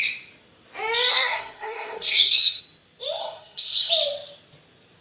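A young child saying English phonics letter sounds one by one, reading them off an alphabet chart: a series of short, high-pitched, separate sounds with brief pauses between them.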